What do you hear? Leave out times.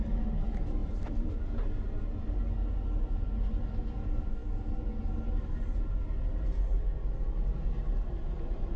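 Steady running noise of a moving electric commuter train heard inside its toilet cubicle.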